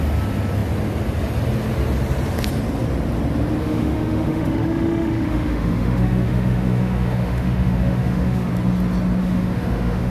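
Road traffic passing close by: a city bus and cars driving past with continuous engine and tyre noise. A steady low engine hum comes in about halfway through, and there is a single sharp click about two and a half seconds in.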